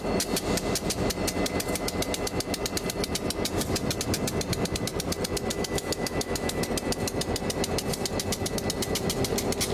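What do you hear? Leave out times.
Diesel-electric locomotive engine running close by with a steady, rapid pulsing throb as the locomotive creeps along the track.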